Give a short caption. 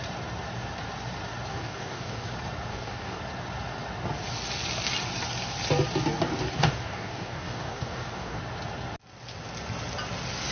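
A whole fish shallow-frying in oil in a lidded pan, browning its skin before braising: a steady sizzle with louder spells of spattering and a few sharp pops.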